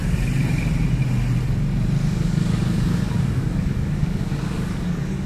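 Steady low rumble of motor traffic, with no single event standing out.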